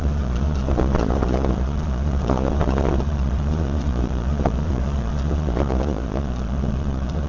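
Open-sided shuttle cart driving along: a steady low hum and rumble from its drivetrain, mixed with wind and road noise.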